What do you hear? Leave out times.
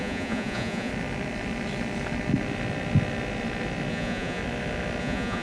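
Steady low hum and hiss of a faulty lecture-hall microphone and PA.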